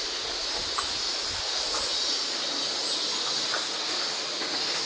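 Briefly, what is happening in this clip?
A steady, shrill chorus of cicadas droning.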